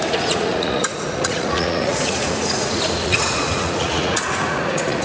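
Crowd murmur and voices echoing in a large hall, with scattered sharp metallic clicks and clinks of épée blades meeting.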